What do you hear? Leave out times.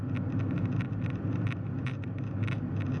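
Steady cabin noise of an airliner in cruise: a constant low drone of jet engines and rushing air, with a fine crackle on top.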